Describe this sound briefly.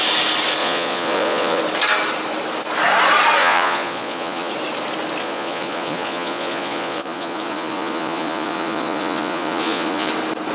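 Glass drilling machine's spindle running with a steady hum while its core drill grinds through a wet glass sheet.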